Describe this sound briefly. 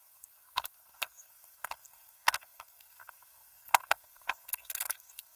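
Irregular light clicks and taps of the black wire ribs of a bird cage knocking together as they are handled and bent into place.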